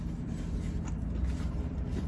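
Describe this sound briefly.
Steady low rumble inside a car, with faint chewing and mouth clicks as a slice of pizza is eaten.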